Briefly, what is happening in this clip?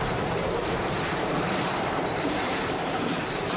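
Hurricane-force eyewall winds howling, with rain and flying debris and loose sheet metal clattering and banging throughout.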